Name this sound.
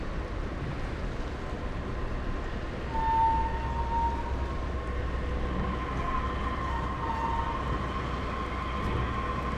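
ship engine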